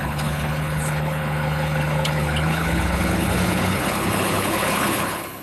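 Case IH MX120 tractor's diesel engine running steadily under load while pulling a plough across a steep slope, fading out near the end.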